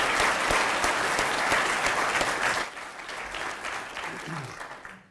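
Audience applauding: a full round of clapping for about three seconds, then it thins and dies away by about four and a half seconds in.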